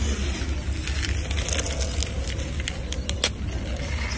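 Giant tortoise biting and chewing a soft orange vegetable: faint crackly crunching, then a few sharp clicks of its beak near the middle, the loudest about three and a half seconds in, over a steady low rumble.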